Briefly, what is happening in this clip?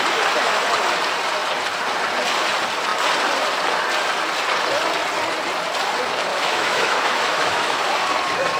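Steady rush of running water, with faint voices of people in the background.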